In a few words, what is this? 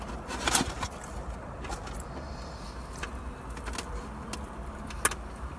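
food packaging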